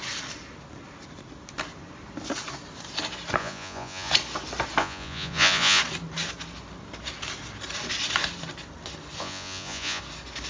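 Sheets of writing paper and card rustling and crinkling as they are handled, in irregular bursts. The loudest rustle comes about five and a half seconds in, and the rustling stops about a second before the end.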